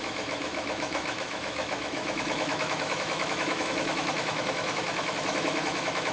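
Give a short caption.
Vintage White electric sewing machine running steadily at speed, its needle stitching rapidly through leather in free-motion quilting, the pace easing and picking up slightly a few times.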